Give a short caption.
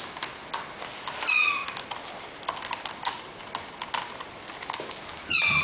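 Bengal kitten's claws scratching and plucking at a sisal scratching pad, a quick uneven run of scrapes and clicks.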